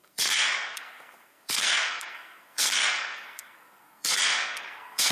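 Five rifle shots, roughly one every second, each cracking sharply and trailing off in a long echo. The fifth, near the end, is heavier with a deeper boom that rings on longer: the Tannerite target detonating.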